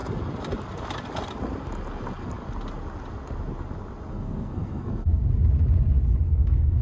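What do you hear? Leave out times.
Car driving with steady engine and road noise.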